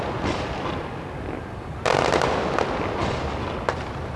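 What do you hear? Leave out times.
Fireworks display: a dense run of shell bursts fades to scattered single bangs.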